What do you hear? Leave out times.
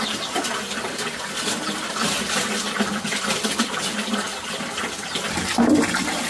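Steady running, trickling water with small clicks and splashes.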